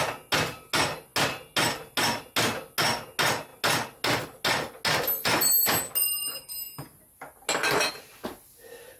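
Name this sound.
hammer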